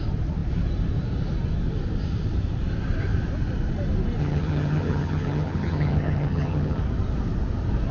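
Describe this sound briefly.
Street ambience: a steady low rumble of road traffic, with people talking indistinctly in the background.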